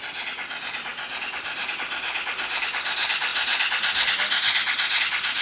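H0-scale Märklin model freight train running on layout track: rolling wheels and running gear with a fast, even rhythmic beat, growing louder to about four and a half seconds in and then easing slightly.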